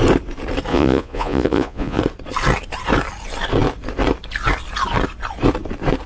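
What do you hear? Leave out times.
A person biting and chewing hard-frozen ice right at the microphones: many sharp crunches and cracks in quick succession as the ice breaks between the teeth.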